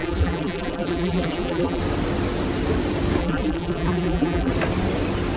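Outdoor garden ambience: a steady low background hum, with a distant small bird calling short, high double chirps over and over, about one pair every half second to second.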